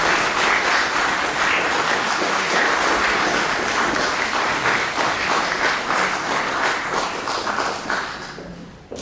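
Audience applauding, the applause dying away about eight seconds in, with a few last scattered claps.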